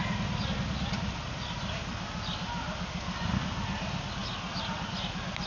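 Outdoor ambience: a steady low rumble with a series of short, high, falling chirps, and one sharp click about five and a half seconds in.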